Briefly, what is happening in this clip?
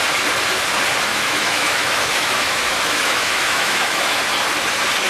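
Aquarium aeration: a dense stream of air bubbles rising through the tank water, making a steady, even rushing hiss.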